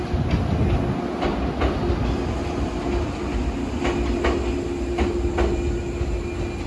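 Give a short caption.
A JR 115-series electric multiple-unit train runs past through the station with a steady low rumble and hum.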